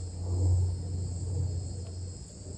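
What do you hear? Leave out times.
Steady high-pitched insect chorus over a low steady hum.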